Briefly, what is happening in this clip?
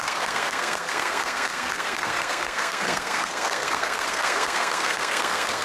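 Crowd applauding steadily, with voices talking underneath.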